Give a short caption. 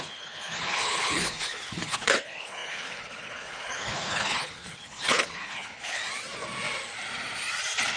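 Traxxas Summit RC truck's electric motor and gearbox whining, the pitch rising and falling again and again with the throttle, over the rumble of its tyres on concrete. A few sharp knocks come as the truck tumbles, jumps and lands.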